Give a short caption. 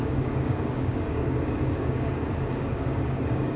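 Two-stage gas furnace running with its burners lit.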